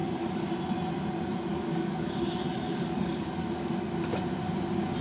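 Masala vadas deep-frying in a large iron kadai of oil: a steady, loud bubbling sizzle over a low steady roar with a hum.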